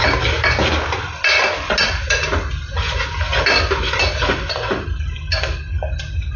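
Stainless steel slotted spoon scraping and clinking against the inside of an aluminium pressure cooker while stirring onions, green chillies and whole spices sautéing in oil. There is a quick run of scrapes and taps that eases off after about five seconds.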